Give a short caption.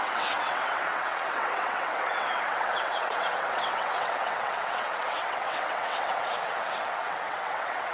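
Outdoor ambience: insects buzzing in a high, pulsing drone over a faint steady hiss. A bird gives scattered sharp chips.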